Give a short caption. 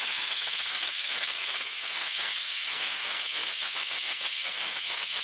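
Angle grinder with an abrasive disc grinding the steel head of a ball-peen hammer held in a vise: two long stretches of loud, steady grinding hiss with short pauses between.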